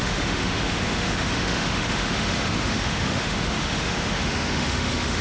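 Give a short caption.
Steady road noise of a moving car: engine and tyres running evenly, with most of the sound at the low end.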